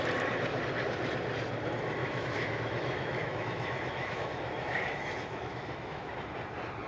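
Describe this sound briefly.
A long freight train of pipe-loaded wagons rolls across a steel viaduct, hauled by two MLW diesel-electric locomotives.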